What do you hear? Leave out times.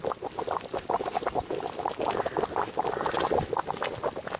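Thick goat head gravy boiling hard in a wide metal pan.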